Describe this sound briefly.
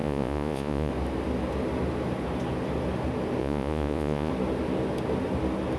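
A Dash 8 Q400's Pratt & Whitney PW150A turboprop engines and six-bladed propellers running at taxi power, heard from inside the cabin beside the propeller.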